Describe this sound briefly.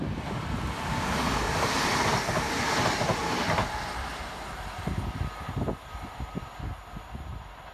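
Northern Class 323 electric multiple unit passing through the station at speed.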